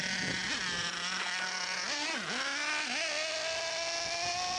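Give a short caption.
Small RC car engines revving up and down, several at different pitches.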